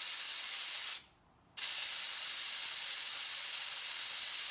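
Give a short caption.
Air rushing out of an off-road trailer tyre through a trail deflator with the valve core removed.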